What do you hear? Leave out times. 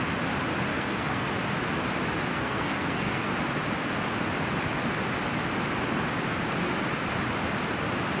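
Mountain waterfall cascading over rocks close by: a steady, even rush of white water.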